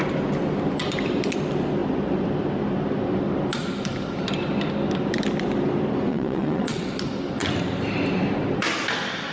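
Torque wrench tightening the bolts of a connecting rod cap held in a rod vise: a handful of sharp metallic clicks, two close together near the end, over a steady background hum.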